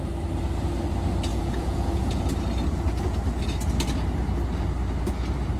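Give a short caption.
TU2 narrow-gauge diesel locomotive running past at low speed.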